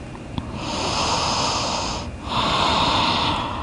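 A person breathing deeply and audibly close to the microphone: two long, airy breaths, the first about a second in and the second just after the midpoint.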